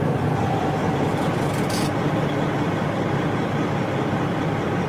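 Detroit Diesel Series 60 14-litre inline-six diesel idling steadily, freshly started, heard from inside the closed truck cab. A brief hiss comes about two seconds in.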